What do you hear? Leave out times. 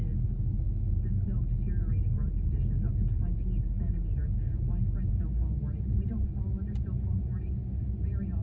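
Steady low rumble of a car's engine and tyres on a wet road, heard from inside the cabin, with talk going on quietly underneath.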